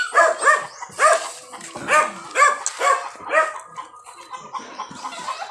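Short animal calls repeated about twice a second, each a brief pitched cry.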